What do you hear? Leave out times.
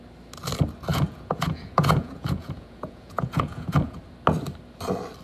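Kitchen knife chopping sweet peppers and mushrooms on a wooden cutting board.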